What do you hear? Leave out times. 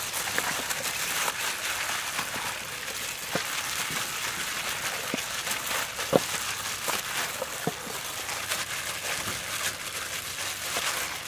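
Thin plastic food-prep gloves crinkling and raw chicken legs squelching as they are worked through a marinade in a metal bowl.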